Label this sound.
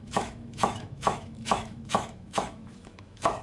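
knife chopping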